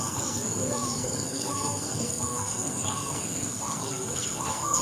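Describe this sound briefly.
Insects trilling steadily at a high pitch.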